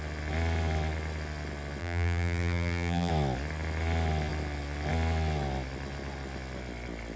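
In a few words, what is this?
string trimmer engine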